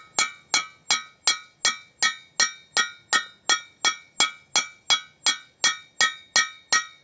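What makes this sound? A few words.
hammer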